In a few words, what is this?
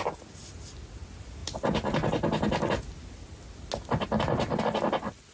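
scratchcard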